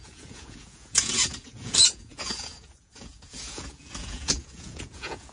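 Metal pole of a TUFF Trek roof-top tent being handled and clipped onto the tent frame: scattered clicks, scrapes and canvas rustles, the two loudest about one and two seconds in.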